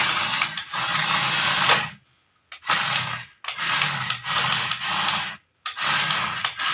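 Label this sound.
toy motor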